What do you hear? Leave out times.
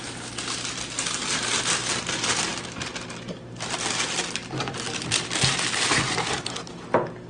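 Clear plastic bag of cake mix crinkling as it is cut open with scissors and shaken out into a plastic mixing bowl. The crinkling comes in crackly spells.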